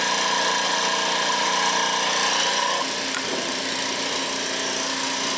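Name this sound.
motor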